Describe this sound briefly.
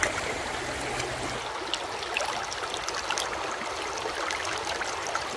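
Steady flowing water, with a few faint clicks scattered through it.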